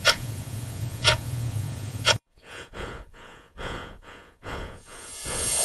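A clock ticking about once a second over a low steady hum, cut off abruptly about two seconds in. Then a few short heavy breaths, and near the end a whoosh swells up louder.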